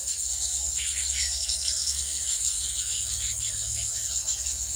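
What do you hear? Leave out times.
Insect chorus.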